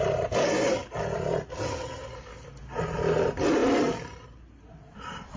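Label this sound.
tiger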